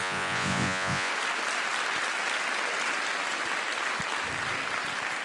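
Audience applauding in a hall, a steady clapping that eases off slightly near the end.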